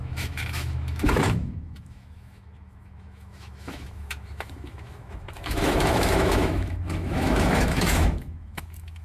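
A loud thump about a second in as the folding bench seat drops into place, then a 1978 Volkswagen bus's sliding side door rolling along its slightly gritty track for a couple of seconds and banging shut near the end.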